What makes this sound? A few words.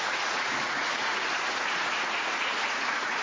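applause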